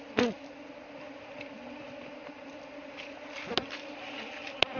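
A swarm of Asian honeybees (Apis cerana indica) buzzing steadily, with a few sharp clicks and knocks, about half a second in and again near the end.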